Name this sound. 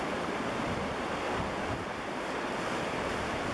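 weir water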